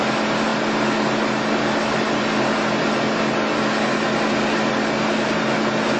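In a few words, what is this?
motorboat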